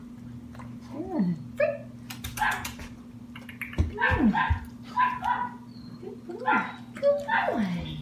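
A puppy yipping and whining in short cries that slide down in pitch, four or five times, as it reaches for a food lure held above its head.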